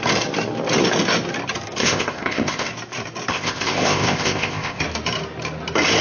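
Foosball table in play: a rapid, uneven run of clacks and knocks as the hard ball hits the players' figures and the table's sides and the metal rods slide and bang, with louder flurries about half a second in, one and a half seconds in and near the end.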